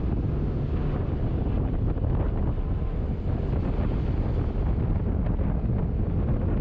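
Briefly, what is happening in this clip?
Steady wind buffeting a GoPro's microphone on a moving motorcycle, over engine and road noise.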